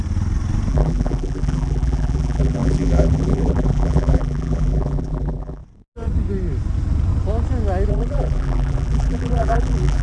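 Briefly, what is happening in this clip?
Motorcycle being ridden on a rough dirt road, its engine and wind rumbling heavily at the helmet-mounted microphone.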